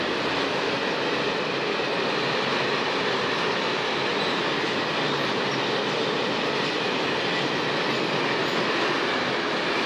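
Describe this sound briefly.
A freight train passing through the station without stopping.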